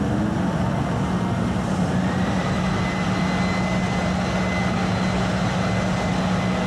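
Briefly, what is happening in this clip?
Federal Signal 2001-DC electromechanical warning siren sounding during a test: a steady, unbroken tone with no rise and fall, slowly getting a little louder.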